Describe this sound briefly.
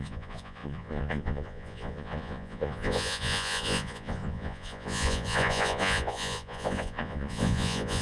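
Fishing reel working against a hooked fish.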